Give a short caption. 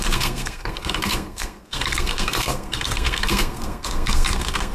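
Rapid typing on a computer keyboard.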